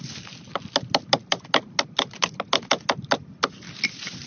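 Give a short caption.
Machete hacking into a thin tree trunk.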